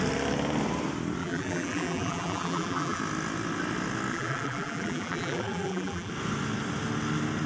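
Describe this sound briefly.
Motorcycle engines running and passing close by, their pitch rising and falling as they go, over steady street traffic noise.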